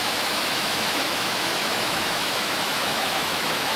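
Waterfall pouring down a rock face into a pool: a steady, even rushing of falling water.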